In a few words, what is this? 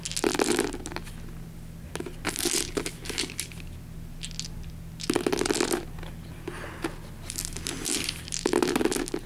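dice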